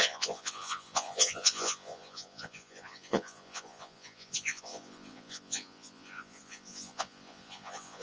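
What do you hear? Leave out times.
Close-miked chewing and lip-smacking of a person eating spicy mutton curry with rice by hand, a run of irregular short wet clicks and smacks.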